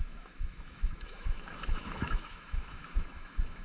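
Water lapping and gurgling against a plastic sit-on-top kayak as it is paddled, with irregular low thumps against the hull.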